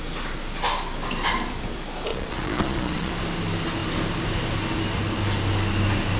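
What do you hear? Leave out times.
A metal spoon clinks against a ceramic soup bowl a couple of times.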